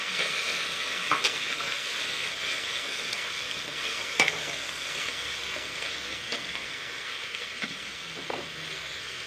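Ground barbati (long bean) paste frying in hot mustard oil in a metal kadhai, with a steady sizzle that slowly dies down as it is stirred. A metal spatula scrapes the pan and gives a few sharp taps against it.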